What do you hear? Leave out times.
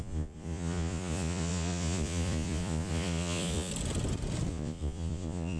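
Several small go-kart engines running as karts lap the track, a continuous drone that swells and dips a little as they pass.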